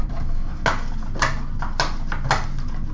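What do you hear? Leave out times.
A cardboard box of hockey cards being opened and handled: scattered taps, scrapes and rustles of cardboard, with a few louder knocks as it is set down and its lid lifted off.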